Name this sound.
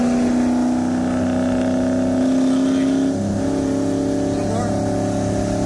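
car engine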